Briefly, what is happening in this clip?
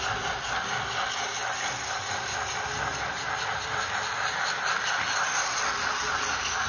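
Tomy D51 toy steam locomotive running on plastic track: a steady whirring and hissing from its motor and its onboard sound and steam unit.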